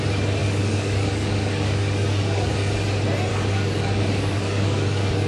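Coffee Mart RT4003 coffee roaster running: a steady, even rushing noise over a constant low hum.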